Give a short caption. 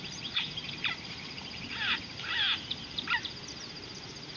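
Birds calling at a waterside: a long series of short, sharp, honking calls in two spells.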